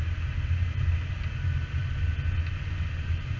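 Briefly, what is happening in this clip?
Jeep driving on an off-road trail, its engine and drivetrain giving a low, steady sound that swells and eases slightly.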